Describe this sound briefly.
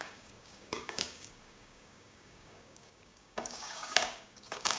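Hands pressing and handling pie dough on a countertop, with a soft thud and a sharp knock.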